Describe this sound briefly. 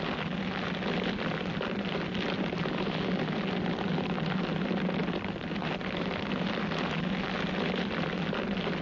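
TIG welding arc on stainless steel, a steady crackling hiss with a low hum underneath, as the bead is run along the joint.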